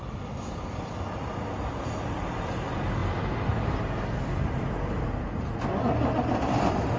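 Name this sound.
truck engine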